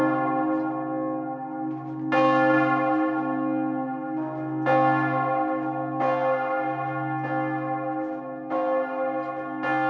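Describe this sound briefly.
Two bronze church bells swinging and ringing together, heard close up in the belfry: a 1,985 kg Paccard bell of 1885 sounding C and a 1,140 kg Wauthy bell of 1922 sounding E-flat.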